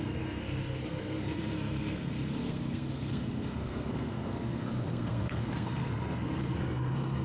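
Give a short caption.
Street traffic: car and motorcycle engines going by on the road.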